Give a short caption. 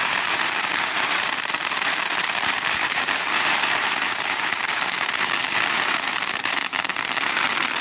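Long hanging strings of Chinese firecrackers going off, a dense, unbroken rattle of rapid pops that keeps up without a pause.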